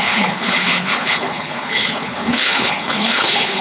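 A person slurping tonkotsu ramen noodles: repeated noisy, hissing slurps, the loudest two coming between about two and a half and three and a half seconds in.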